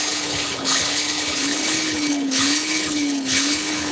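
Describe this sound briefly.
Hand-cranked forge blower whining as it is turned, feeding air to a coal fire.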